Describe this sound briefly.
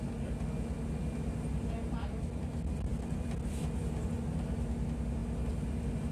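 Mercedes-Benz O-500U Bluetec 5 city bus diesel engine running at a steady speed, with a low, even drone that neither rises nor falls.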